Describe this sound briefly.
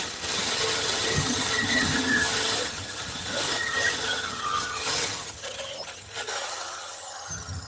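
Angle grinder with a cut-off disc spinning up and cutting through a steel flat bar with a steady high whine.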